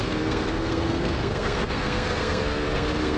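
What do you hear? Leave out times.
KTM RC 390's single-cylinder engine running at speed with heavy wind noise on the microphone.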